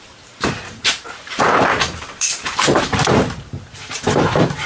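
Rough-sawn wooden boards knocking and clattering as they are laid down and shifted on a wooden bench: a string of irregular wooden knocks, loudest about one and a half seconds in.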